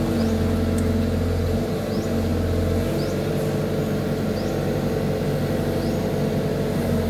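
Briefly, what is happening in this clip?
Kato HD450 long-reach excavator's diesel engine running steadily under hydraulic load as the boom swings and the bucket digs.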